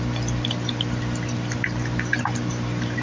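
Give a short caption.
Cat eating roast beef from a bowl: faint, irregular wet clicks and smacks of chewing and licking, over a steady low hum.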